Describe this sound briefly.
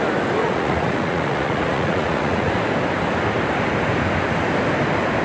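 Atlantic surf breaking on a sandy beach: a steady wash of waves.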